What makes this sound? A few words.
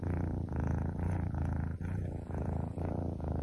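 cat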